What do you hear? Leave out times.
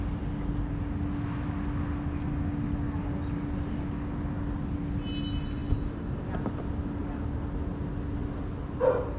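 Steady outdoor traffic rumble with a constant hum.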